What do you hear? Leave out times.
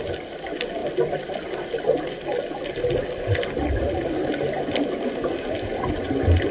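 Underwater ambience heard through a camera housing: a steady crackling hiss.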